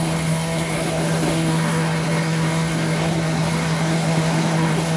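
Komatsu PC410LC-5 excavator's diesel engine and hydraulic pumps running at a steady high idle, with the bucket circuit held over relief so the rear pump works at its relief pressure. A constant, even drone with no change in pitch.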